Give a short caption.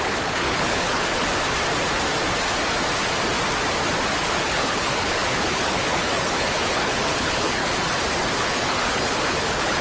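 Steady rush of wind noise over a camera mounted on a racing kart at speed, with a faint high steady whine underneath.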